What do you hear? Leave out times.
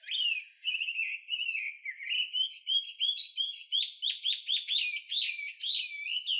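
Chinese hwamei singing: a long, fast run of varied whistled phrases, sweeping up and down.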